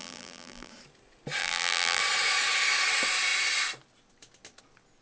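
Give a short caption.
Air hissing through a rebuilt Mares XR power inflator as its buttons are tested.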